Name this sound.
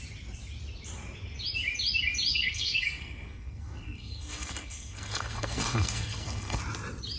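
bird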